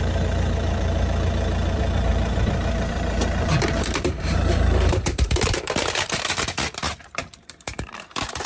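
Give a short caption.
Car engine running steadily while its tyre rolls over plastic toys, cracking and crunching them in dense bursts.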